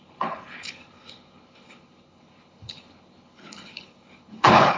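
Close-up eating sounds of someone chewing rice and pork taken by hand: faint small mouth clicks, a short wet smack about half a second in, and a louder wet bite or smack near the end.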